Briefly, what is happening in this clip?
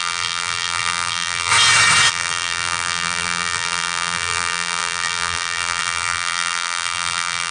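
Handheld electric rotary grinder running at a steady high whine, its carving bit grinding into the green wood of a ficus trunk to smooth and round a chop wound.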